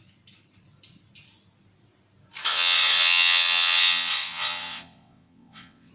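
Dishes and the wire rack of an open dishwasher rattling and scraping: a few light clinks, then a loud clatter lasting about two seconds.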